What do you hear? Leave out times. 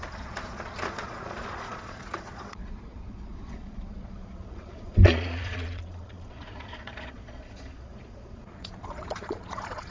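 Glass marbles rolling and clacking along a wooden marble-run course, in several separate bursts.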